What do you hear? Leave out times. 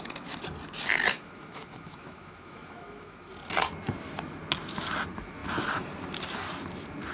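Scissors snipping through a photograph.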